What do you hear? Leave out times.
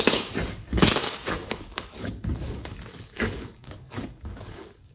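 Hands squishing, folding and stretching a large batch of glossy slime mixed with clay, giving runs of wet, sticky clicks and pops. The sound comes in three stretches.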